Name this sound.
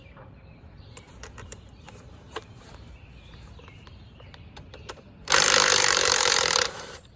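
impact wrench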